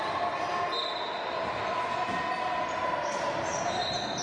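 Gym sound of a youth basketball game: a ball bouncing on the hardwood court amid a crowd's and players' voices, with short high squeaks of sneakers on the floor.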